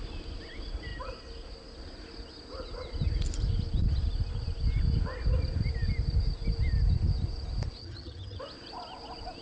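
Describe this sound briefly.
Rural outdoor ambience: scattered short bird chirps and calls over a steady faint high tone.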